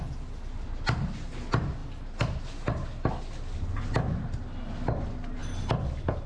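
A large butcher's knife chopping goat meat and bone on a wooden stump block: about a dozen sharp chops, roughly two a second and unevenly spaced.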